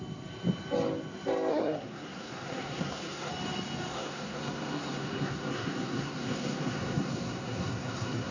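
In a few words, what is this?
freight train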